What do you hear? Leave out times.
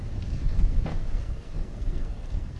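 Mountain bike rolling fast downhill on a dirt trail: wind noise on the microphone and a low rumble of tyres over dirt, with frequent short knocks and rattles from the bike going over bumps.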